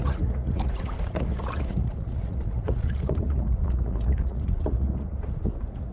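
Low wind rumble on the microphone of a sit-on-top kayak at sea, with scattered small clicks and knocks as fish and fishing tackle are handled on board. A sharper knock comes about three seconds in.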